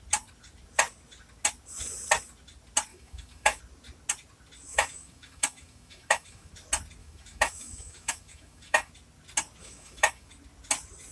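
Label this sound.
clock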